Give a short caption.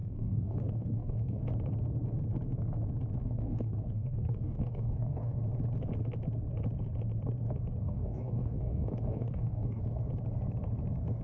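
A mountain bike ridden fast on a dirt trail, heard from a camera mounted on its handlebar: a steady low rumble of tyres and wind, with frequent short rattles and knocks as the bike goes over bumps.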